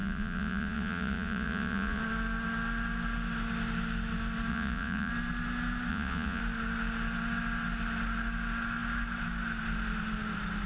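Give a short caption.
Honda CBR600RR inline-four engine running steadily under way.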